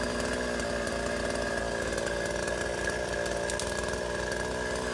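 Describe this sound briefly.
Two-stroke chainsaw cutting into a felled oak trunk at full throttle. Its pitch sags each time the chain bites into the wood and climbs again when it is eased off, several times over.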